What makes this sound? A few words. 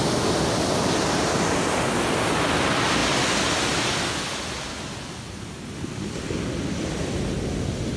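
ocean waves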